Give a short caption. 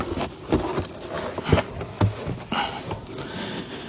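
Plastic car door trim panel being handled.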